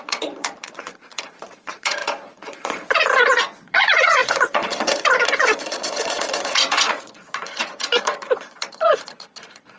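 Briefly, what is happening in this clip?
Clicks, knocks and rattles of a screwdriver and metal seat-frame parts being worked on a mini excavator's operator seat, with bursts of short, high squeaks that rise and fall in pitch.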